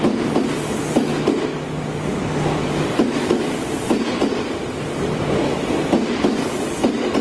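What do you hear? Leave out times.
Odakyu 30000 Series EXE limited express electric train rolling slowly along the platform, wheels clattering over rail joints under a steady rumble.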